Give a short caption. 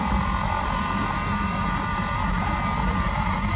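Steady high-pitched insect chorus, with a few short faint clicks.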